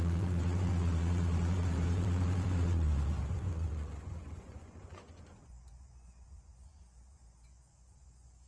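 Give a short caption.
1957 Ford 641 Workmaster tractor engine running steadily.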